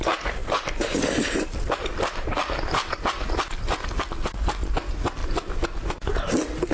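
Close-miked eating sounds: a person chewing and crunching food, with dense irregular clicks and crackles.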